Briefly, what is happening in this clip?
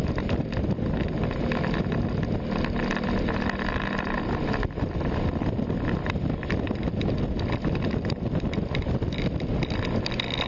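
Turbocharged EJ25 flat-four of a Subaru WRX STI under hard acceleration, heard from inside the cabin.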